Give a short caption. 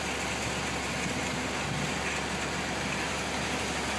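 Concrete boom pump truck's diesel engine running steadily as it pumps concrete into the footings through the boom.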